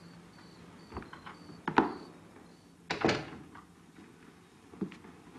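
A door being opened and shut: a sharp latch click about two seconds in, a longer, louder knock about a second later, and a few fainter knocks and clicks around them.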